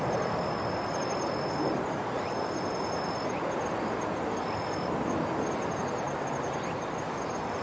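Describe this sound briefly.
Outdoor ambience: a steady rushing background noise with many short, high chirps of small birds scattered through it.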